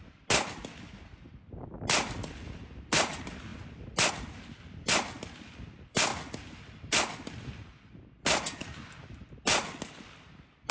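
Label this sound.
rifle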